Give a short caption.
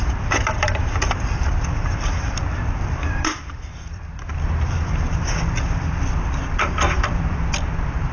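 Hard plastic radiator parts clicking and knocking at irregular moments as the side bracket is handled and pressed onto the new radiator's plastic end tank, over a low steady rumble.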